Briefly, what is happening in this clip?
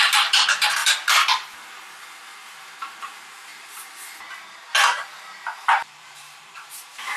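Light metallic clinking and clattering of motorcycle parts and hand tools being handled during reassembly. It comes in short bursts.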